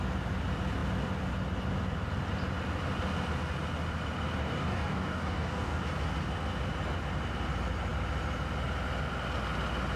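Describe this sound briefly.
Diesel-hauled freight train of silo hopper wagons rolling past, with a steady rumble of wheels on rail and diesel engine running, plus a steady high-pitched whine.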